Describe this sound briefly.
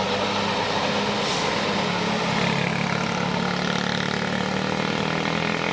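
Diesel engine of a large tour coach running under load as it rounds a sharp bend and pulls away, its pitch slowly shifting.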